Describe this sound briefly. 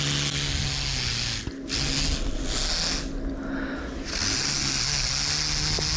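Breath blown repeatedly through a small homemade spinner made from an ear-bud stick and copper wire.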